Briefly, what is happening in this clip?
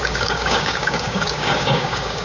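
Stream water splashing and trickling around a person wading in it.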